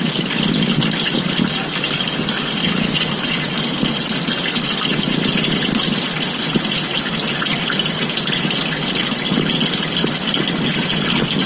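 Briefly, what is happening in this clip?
Water pouring steadily from a pipe into a small fish pond: a continuous trickling splash.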